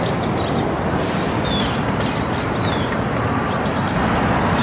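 Birds chirping in short calls, with one longer, slightly falling whistled call about two seconds in, over a steady low outdoor background rumble.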